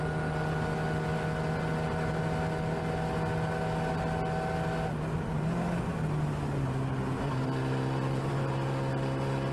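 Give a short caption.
Open-wheel race car engine heard onboard, pulling hard with its pitch climbing steadily, over steady wind and road noise.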